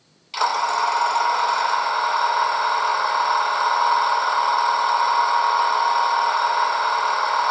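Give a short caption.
A Legomanbiffo DCC sound decoder in a Heljan OO gauge Class 86 model plays the electric locomotive's standing sound through a 27mm speaker: a steady electrical whine and hum with a strong single tone.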